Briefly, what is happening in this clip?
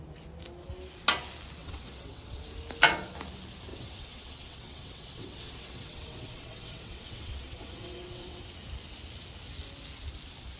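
Egg-dipped sandwiches frying in butter on a flat-top griddle, a steady sizzle.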